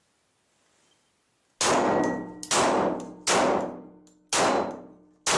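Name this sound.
pistol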